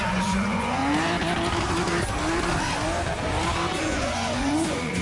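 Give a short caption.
BMW E30 drift car's engine revving up and down through a slide, holding high revs for stretches, with the rear tyres squealing as they spin and smoke.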